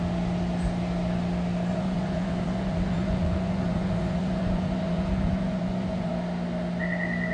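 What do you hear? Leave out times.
Taipei Metro C321 train standing at an underground platform, its equipment giving a steady hum.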